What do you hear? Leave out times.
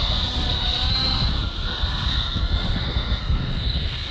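Nitro-engined radio-controlled helicopter in flight: a high engine and rotor whine whose pitch wavers up and down as it is thrown around. Wind buffets the microphone with an uneven low rumble.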